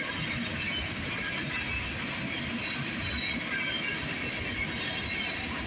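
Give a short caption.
Freight train of covered hopper cars rolling past: a steady rumble and clatter of wheels on the rails, with short high squeals from the wheels here and there.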